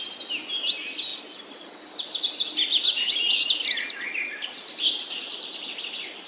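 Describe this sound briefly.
Birds chirping and singing.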